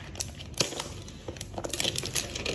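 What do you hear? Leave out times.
Plastic packaging crinkling and tearing as a phone box is unwrapped, with scattered clicks and taps from handling the cardboard box.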